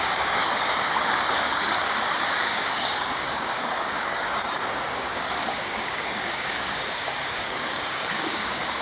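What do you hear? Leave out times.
Shallow river flowing over stones, a steady rushing of water.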